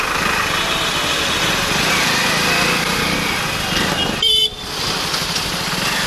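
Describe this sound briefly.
Motorcycle engine running steadily while riding through city traffic.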